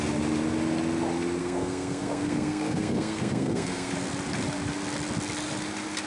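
A motor vehicle's engine runs steadily behind a passing bunch of racing cyclists, its hum rising slowly in pitch, over the rush of tyres and wind on the microphone, with a brief louder burst about halfway through.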